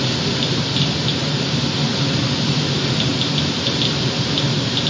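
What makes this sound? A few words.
Geiger counter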